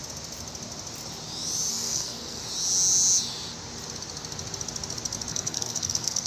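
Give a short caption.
Periodical cicadas: a steady high-pitched chorus.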